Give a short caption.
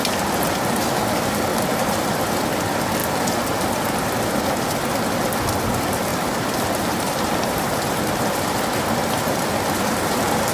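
Shallow stream flowing over gravel: a steady trickling and babbling of water, with a few small clicks and splashes.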